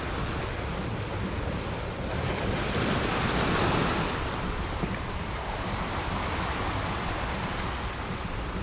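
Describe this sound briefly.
Ocean waves breaking and washing in over a steady low surf rumble.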